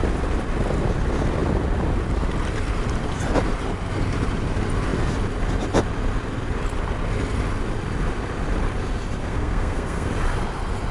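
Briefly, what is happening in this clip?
Yamaha Ténéré 700's parallel-twin engine running steadily under way.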